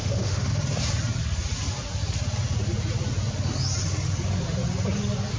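A steady low rumble, with faint voices in the background.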